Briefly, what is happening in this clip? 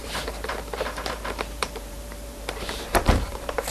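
Hands handling a hard clear plastic tub of frozen raspberries and pulling its lid off.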